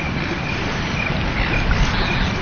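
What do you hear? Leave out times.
Night ambience.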